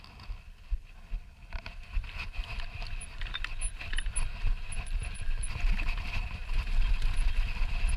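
Mountain bike riding down a rocky trail: tyres running over loose stone, the bike rattling, and wind rumbling on the microphone, growing louder about one and a half seconds in.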